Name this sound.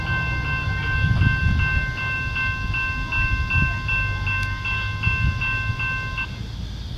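crossing bell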